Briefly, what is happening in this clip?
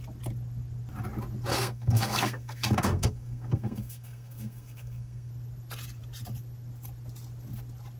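Paper shield template being handled and shifted across a painted wooden chest lid.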